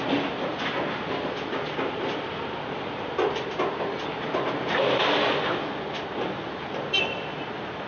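Loaded grain hopper wagons rolling slowly past, a steady low rumble with scattered clicks from the wheels and running gear. About four and a half seconds in comes one loud harsh clank, and a short high squeal follows near the end.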